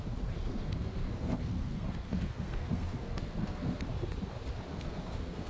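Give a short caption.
Wind buffeting an action camera's microphone as it is carried at a run.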